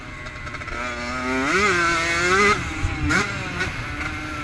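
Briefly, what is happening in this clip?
Honda CR85R's 85cc two-stroke single-cylinder engine being ridden hard, its pitch climbing and dropping back again and again as the throttle is worked. There are scattered knocks.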